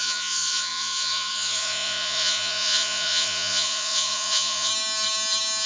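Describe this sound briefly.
Electric hair clipper running with a steady buzz while trimming the hair at the sides of the head.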